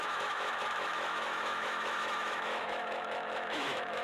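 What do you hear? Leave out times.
Off-road buggy's engine running loudly while driving along a rough track.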